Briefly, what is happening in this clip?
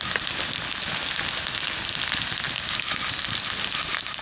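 Shredded hash browns sizzling and crackling in bacon grease in a skillet over a campfire.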